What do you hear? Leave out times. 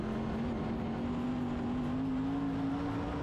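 Open-wheel modified race car's V8 engine heard from inside the cockpit while lapping a short oval.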